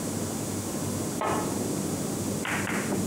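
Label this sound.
snooker balls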